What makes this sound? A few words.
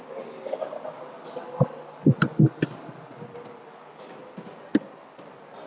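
computer keyboard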